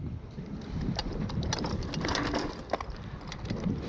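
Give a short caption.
Wind buffeting the microphone and tyres rolling over a dry dirt trail as a mountain bike descends, with scattered clicks and rattles from the bike and loose stones.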